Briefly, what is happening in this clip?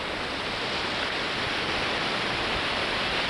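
Ocean surf breaking on a sandy beach.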